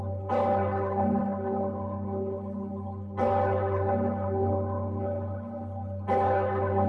Anhée, Belgique - Maredsous big bell
The Maredsous abbey big bell, recorded inside the tower, on the Assumption of Mary day. The bells weight 8 tons and it's exceptionally ringed on this day. It was a loud beautiful sound.
A very big thanks to the broether Eric de Borchgrave, who welcomed us.